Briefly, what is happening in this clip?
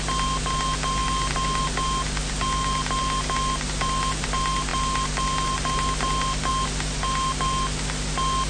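Key beeps from a PNI HP55 CB radio as the buttons on its handset microphone are pressed over and over: about twenty short beeps, all at the same pitch and unevenly spaced, with faint clicks and a steady low hum underneath.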